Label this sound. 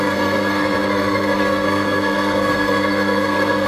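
food processor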